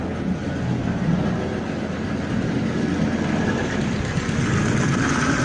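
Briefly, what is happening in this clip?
Marx 666 toy steam locomotive running around the layout, its electric motor whirring and its wheels rumbling on the metal track.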